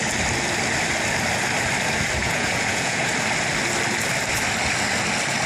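Mountain stream running over rocks: a steady, even rush of water.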